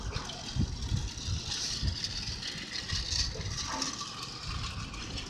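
Toy train running around its circular track: a steady mechanical running noise with a low rumble underneath.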